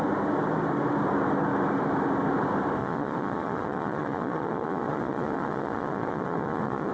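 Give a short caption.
Chicago & North Western GP15 diesel locomotive idling: a steady engine drone with a humming tone.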